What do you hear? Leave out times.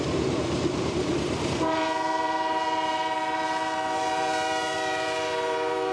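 Nathan K3L air horn on a CN GE C44-9W diesel locomotive sounding the grade-crossing signal, long, long, short, long, over the steady rumble of the approaching train. Each blast is a chord of several steady tones.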